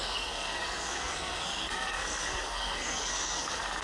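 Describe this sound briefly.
Many birds calling and chirping over a steady hiss, with some whistled calls that slide up and down in pitch.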